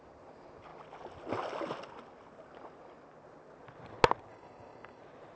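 River water rushing and swirling close to the microphone around a wading angler, with a brief louder surge of water about one and a half seconds in. A sharp double click, the loudest sound, about four seconds in.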